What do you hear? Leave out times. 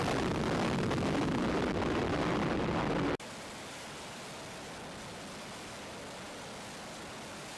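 F/A-18 jets on an aircraft carrier flight deck: a high whine rising as a jet comes in.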